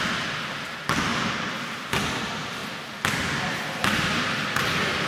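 Basketball dribbled on a hardwood gym floor, about one bounce a second, each bounce followed by a long echo in the hall. Players' voices are faint underneath.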